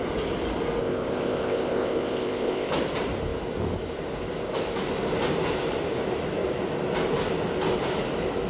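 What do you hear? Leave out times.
Pullman-Standard R46 subway train pulling into a station and slowing to a stop. Its wheels run on the rails with a steady rumble and repeated clacks over rail joints.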